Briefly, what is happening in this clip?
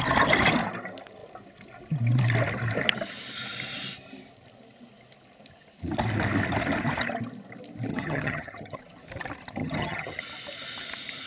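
Scuba diver breathing through a regulator underwater.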